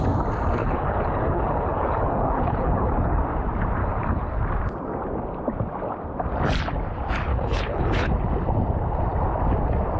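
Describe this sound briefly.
Steady rushing of wind buffeting the microphone and water streaming past while surfing a wave.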